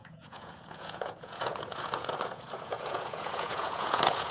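Dry fish feed pellets rustling and crunching as a plastic toy front loader's bucket is pushed through them, a dense crackle of many small clicks that grows louder toward the end, with a sharper crunch about four seconds in.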